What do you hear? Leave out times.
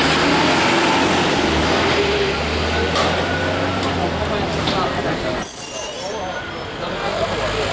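Busy roadside noise: cars running and passing close by, with a jumble of voices in the background.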